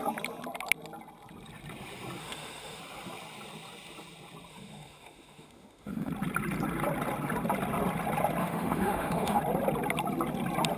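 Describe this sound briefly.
Scuba diver breathing through an open-circuit regulator underwater.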